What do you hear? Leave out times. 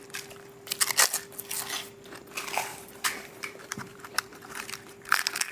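Crisp, hollow fried puri shells of pani puri crunching as several people bite into them and chew, in quick irregular crunches.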